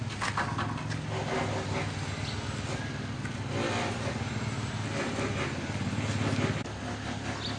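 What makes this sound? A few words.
engine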